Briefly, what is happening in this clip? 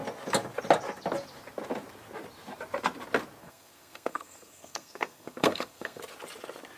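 Irregular plastic clicks, knocks and scraping as a BMW 1 Series E87 headlight unit is worked loose and pulled out of the front end.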